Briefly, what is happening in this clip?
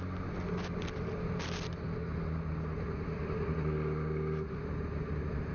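Honda CB1000R's inline-four engine running under way, its revs climbing and dropping several times as the rider accelerates and eases off, under a steady rush of wind and road noise.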